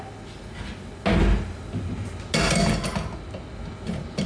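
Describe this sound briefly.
Cookware being handled on a gas stovetop.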